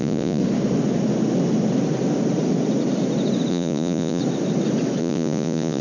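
Steady low outdoor rumble with no clear single source, and a short faint run of high, evenly spaced chirping ticks about three seconds in.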